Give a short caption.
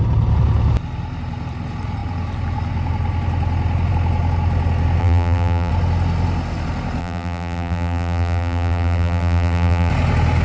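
Diesel engines of a JCB 3DX backhoe loader and Tata tipper trucks running at a steady low hum, the sound changing abruptly a few times.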